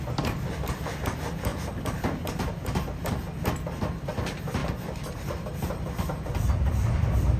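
Power forging hammer striking a red-hot steel workpiece on the anvil in rapid repeated blows, several a second, over a steady low machine rumble that grows louder near the end.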